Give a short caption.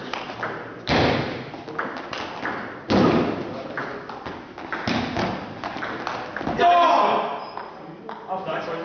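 A long table tennis rally.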